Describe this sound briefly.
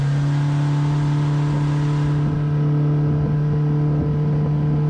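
Yamaha 60 horsepower outboard motor running under throttle.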